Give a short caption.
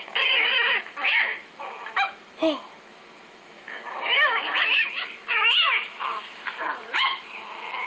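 A baby chihuahua puppy crying, played through a tablet's speaker.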